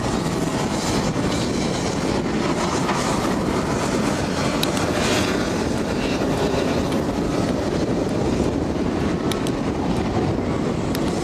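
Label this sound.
kart engine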